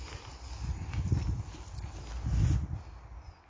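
Footsteps of a person walking over grass and stone paving, with two low rumbles on the microphone about one and a half and nearly two and a half seconds in.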